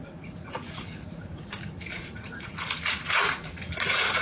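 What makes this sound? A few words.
foil wrapper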